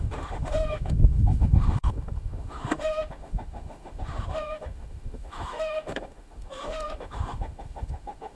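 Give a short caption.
Chickens clucking, short calls repeated over and over, over a low rumble with light knocks and clicks.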